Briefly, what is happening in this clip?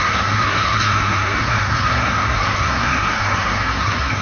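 Kalley robot vacuum cleaner running: a steady whirring hum from its motor and brushes.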